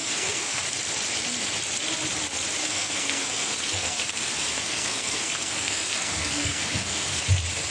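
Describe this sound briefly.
Steady rain shower falling on roofs, walls and open plastic water drums, a constant hiss of drops.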